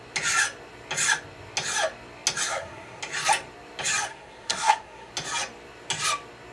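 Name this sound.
forging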